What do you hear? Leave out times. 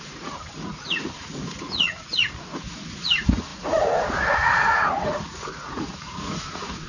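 Birds calling: many short, high, falling chirps.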